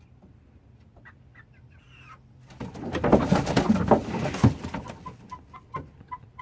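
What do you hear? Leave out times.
Hens clucking softly.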